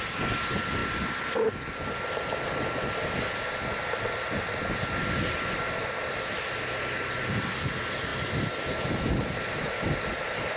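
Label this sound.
shop vacuum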